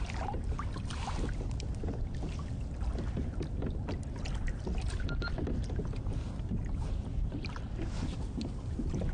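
Water lapping against a fishing kayak's hull, with a steady low wind rumble on the microphone and scattered small knocks and splashes.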